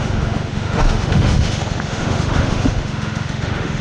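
Two-stroke dirt bike engine idling, with a few knocks and scuffs about a second and one and a half seconds in.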